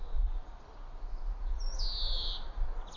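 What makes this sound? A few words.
birds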